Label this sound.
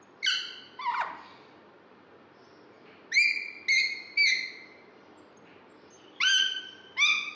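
parrot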